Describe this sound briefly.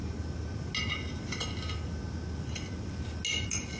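Cutlery clinking against a plate and glass during a meal: four or five short, sharp clinks.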